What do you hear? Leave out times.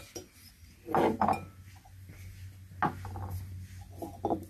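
Glass and china pieces clinking and knocking together as they are handled and set down, several separate clinks.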